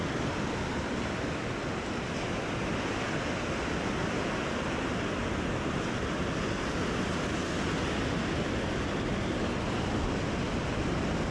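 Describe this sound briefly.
Ocean surf breaking and washing onto a beach: a steady rush of waves with no clear pauses.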